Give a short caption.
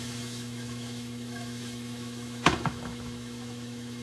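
Taco-seasoned chicken frying in a pan, sizzling steadily over a low hum.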